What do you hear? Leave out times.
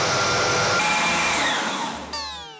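Electric countertop blender (mixer-grinder) switched on, running loud and steady as it blends a milkshake of milk, Oreo biscuits and ice cream.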